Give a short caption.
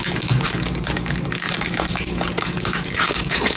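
Foil wrapper of an Upper Deck hockey card pack being torn open and crinkled by hand.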